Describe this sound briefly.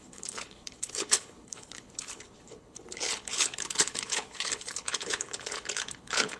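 Foil wrapper and cardboard box of a block of cream cheese crinkling and tearing as it is unwrapped by hand, in scattered bursts of crackles with quieter gaps between.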